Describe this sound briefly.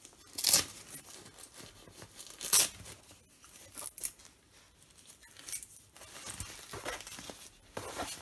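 Disposable nappy being put on and fastened: crinkling and rustling of the nappy.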